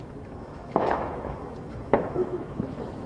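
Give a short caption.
Aerial fireworks bursting in the distance.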